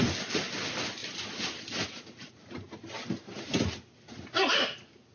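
Sped-up, high-pitched audio of a mattress being pushed into place on a bed frame: scattered soft thumps and rustling, then a short squeaky sped-up voice about four and a half seconds in, the loudest sound.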